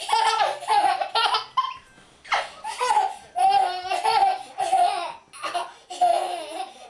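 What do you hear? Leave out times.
A toddler laughing in many short, high-pitched bursts, one after another.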